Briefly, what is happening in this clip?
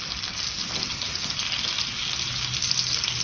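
Steaks frying in melting butter in a cast iron skillet.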